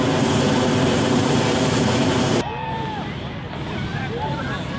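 Hot air balloon propane burner firing in one long blast that cuts off abruptly a little under two and a half seconds in. Crowd chatter follows.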